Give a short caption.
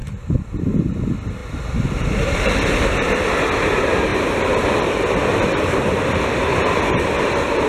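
A diesel freight locomotive comes up and passes.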